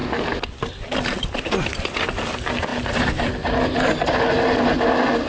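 Mountain bike riding over a leaf-strewn dirt trail: tyres rolling on the ground, with frequent small knocks and rattles from the bike.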